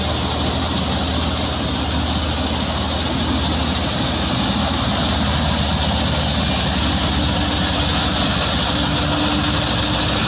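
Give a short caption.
Heavy 8x4 flatbed truck's diesel engine running as the loaded truck drives up close on a dirt road, growing louder.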